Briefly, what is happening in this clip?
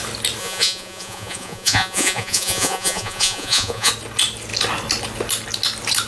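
Close-miked wet eating sounds from cooked octopus.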